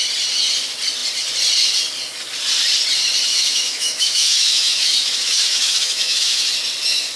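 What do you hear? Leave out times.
Small birds twittering.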